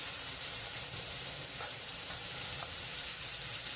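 Beetroot pachadi with grated coconut sizzling steadily in a metal kadai as it is stirred with a spoon, with a couple of faint scrapes of the spoon against the pan midway. It is being cooked until the coconut's raw smell goes.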